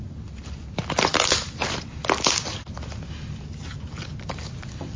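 Thick light purple slime being stretched and folded by hand, giving two loud crackling bursts of popping air pockets about a second and about two and a half seconds in, then fainter scattered crackles.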